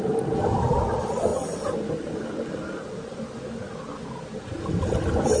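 Underwater sound of scuba divers on regulators: a continuous low rumble, with two bursts of exhaled bubbles, one about a second in and one near the end.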